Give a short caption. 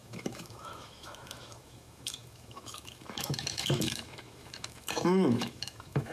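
Close-up eating sounds: chewing and mouth noises of a forkful of baked penne pasta with peas and tomato sauce, with a few sharp clicks.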